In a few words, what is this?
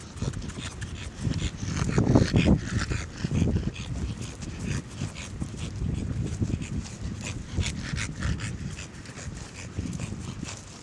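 dog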